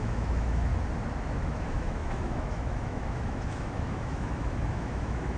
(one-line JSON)
{"title": "R. Direita, Angra do Heroísmo, Portugal - Jardim Duque da Terceira", "date": "2019-11-08 09:56:00", "description": "These recordings are part of the Linschoten Workshop, a work done with the students of the Francisco Drummond school of eighth year.\nA sound landscape workshop with which a mapping has been made walking the city of Angra do Heroísmo, a world heritage site, through the Linschoten map, a map of the XVi century, which draws the Renaissance city. With the field recordings an experimental concert of sound landscapes was held for the commemorations of UNESCO. 2019. The tour visits the city center of Angra. Jardim Duque da Terceira, Praça Velha, Rua Direita, Rua São João, Alfandega, Prainha, Clube Náutico, Igreja da Sé, Igreja dos Sinos, Praça Alto das Covas, Mercado do Duque de Bragança-Peixeria.\nRecorded with Zoom Hn4pro.\n*The garden workers talking.", "latitude": "38.66", "longitude": "-27.22", "altitude": "28", "timezone": "Atlantic/Azores"}